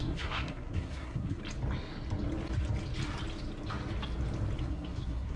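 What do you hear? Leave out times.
Water dripping and trickling in a stainless steel grooming tub, with small irregular splashes, as a freshly rinsed long-haired cat's wet coat is squeezed out.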